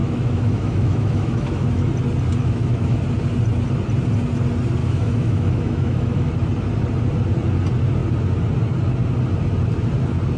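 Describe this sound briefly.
Steady low machinery rumble heard from inside a tractor cab running alongside a Claas forage harvester chopping corn silage, with a few held low hums beneath.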